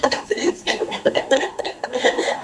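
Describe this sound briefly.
A person laughing.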